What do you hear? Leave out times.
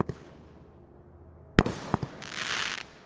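A 27-shot 500-gram aerial firework cake firing.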